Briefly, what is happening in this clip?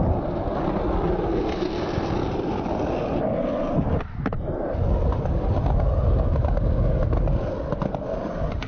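Skateboard wheels rolling over asphalt and concrete pavement, a continuous gritty rumble, with a few sharp clacks along the way.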